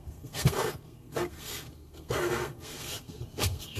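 Cardboard box being opened and handled: flaps and sides rubbing and scraping in a handful of short rustling bursts.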